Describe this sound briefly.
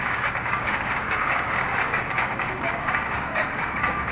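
Shopping cart rolling over a store floor.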